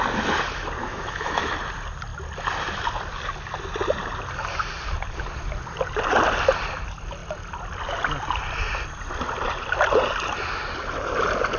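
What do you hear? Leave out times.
River water swishing and sloshing as people wade through it pushing bamboo-framed push nets, with scattered short splashes.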